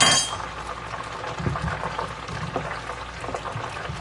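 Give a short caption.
Chicken wings deep-frying in a pot of hot oil: a steady bubbling crackle.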